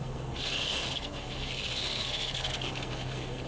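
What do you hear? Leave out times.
Traxxas Skully RC monster truck's electric motor whining faintly as it drives across ice and snow, the whine rising and falling with the throttle over a steady low hum.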